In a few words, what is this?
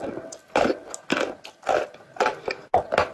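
chalk eating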